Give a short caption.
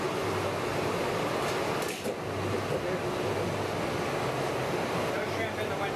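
Indistinct background voices at a busy outdoor food counter over a steady hum of fans and kitchen equipment.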